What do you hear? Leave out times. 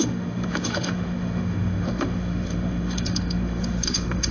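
Light metallic clicks and clinks as the aluminium mounting block of a Power Master starter is turned and shifted by hand on the starter nose, its Allen bolts loosened.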